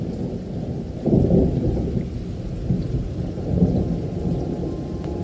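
Muffled, rolling rumble of thunder, with nothing above the low end, swelling about a second in and again about three and a half seconds in.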